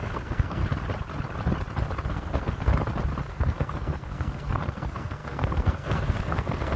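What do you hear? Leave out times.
Choppy water and wind noise aboard a small boat, a steady crackling hiss.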